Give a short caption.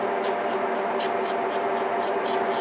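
DIP-300 lathe running under its 2.2 kW brushed DC motor with a steady hum while the cutting tool cuts a spinning metal workpiece.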